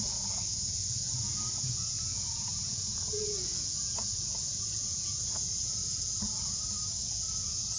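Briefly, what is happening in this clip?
Steady, high-pitched insect chorus running throughout.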